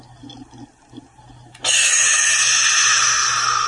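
A woman breathing out slowly through her mouth: a long, breathy exhale that starts suddenly about two seconds in, after a quiet held breath, and carries on to the end. It is the long out-breath of a yogic breathing exercise.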